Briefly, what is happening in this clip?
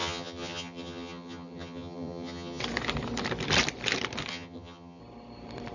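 Clear plastic bag wrapped around a plunge saw crinkling irregularly as the saw is handled and the plastic pulled at.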